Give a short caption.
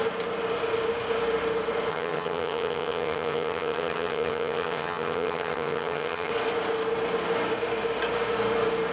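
Metal lathe running steadily, its drive giving a constant mid-pitched whine over a low mechanical hum, with the steel bar spinning in the chuck.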